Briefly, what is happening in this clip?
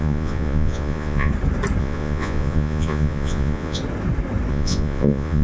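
Steady low rumble with scattered small crunches and clicks from a crisp fried snack being picked off a tray and chewed.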